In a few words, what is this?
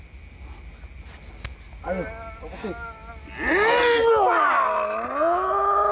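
human yell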